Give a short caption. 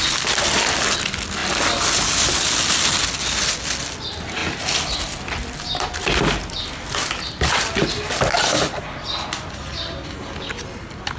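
A keyboard's cardboard box being opened and the keyboard unwrapped from its plastic bag: crinkling, rustling plastic, with scattered sharp knocks and taps from the handling.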